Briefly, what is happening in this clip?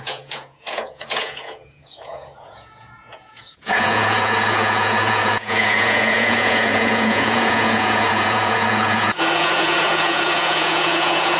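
Electric power tool motor running steadily in two stretches.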